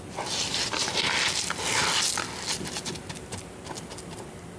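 Hands rubbing and mixing damp coarse semolina in a bowl: soft, irregular gritty rustling that fades out after about three seconds.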